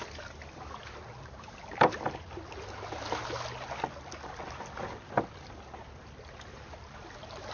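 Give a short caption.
Small waves washing over the stones at the water's edge, rising and falling in swells.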